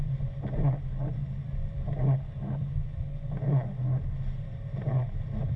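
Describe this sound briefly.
Inside a car: steady engine and road rumble.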